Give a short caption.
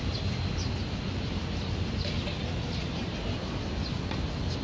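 Tennis balls struck by rackets in a rally.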